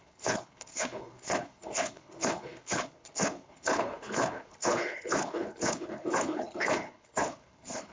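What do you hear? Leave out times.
A cleaver chopping green onion on a wooden cutting board.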